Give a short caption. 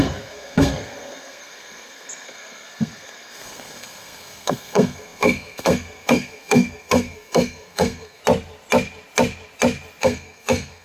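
Repeated blows of a tool on wood.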